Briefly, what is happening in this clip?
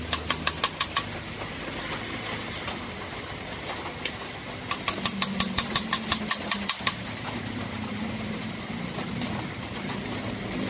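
An engine runs in the background.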